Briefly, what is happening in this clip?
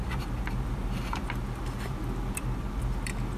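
Scattered light clicks and ticks of metal tweezers touching wires and parts inside a tin box, over a steady low hum.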